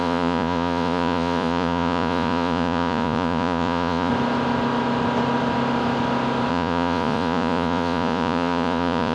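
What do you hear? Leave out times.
Steady engine noise at constant speed: a low hum and a high whine held at one pitch over a rushing noise, with no change in speed or load.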